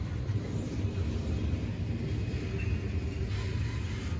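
Norfolk Southern freight train of open-top hopper cars rolling past close by: a steady, loud rumble of steel wheels on rail.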